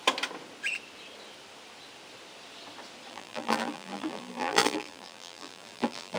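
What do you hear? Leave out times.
Budgerigars giving scattered short chirps and scratchy calls with a few clicks.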